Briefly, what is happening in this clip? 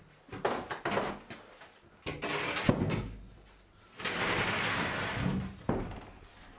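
A large sheet of plywood being carried and stood on edge. It makes a series of knocks and thumps as the board bumps and is set down.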